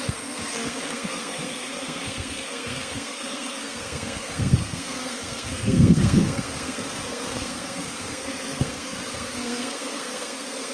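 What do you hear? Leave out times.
A honeybee colony buzzing steadily around an open hive as its comb is handled.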